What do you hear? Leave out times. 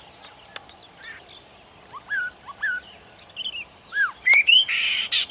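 Songbirds singing from bushes and trees: repeated phrases of rapid trills mixed with short whistled notes that slide up and down, with a few single chirps between the phrases.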